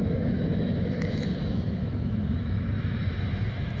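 F-35A Lightning II's single turbofan engine running at low power as the jet taxis: a steady rumble with a thin high whine, slowly fading.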